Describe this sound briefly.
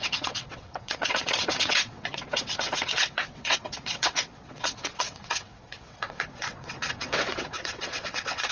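Nuts on a rear transmission mount being tightened with a 13 mm wrench, with metal clicking and rubbing.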